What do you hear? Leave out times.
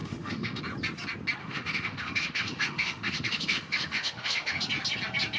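Great egret chicks begging at the nest.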